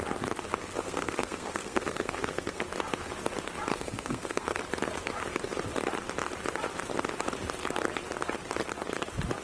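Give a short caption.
Steady heavy rain falling, a dense continuous hiss made of countless separate drop ticks.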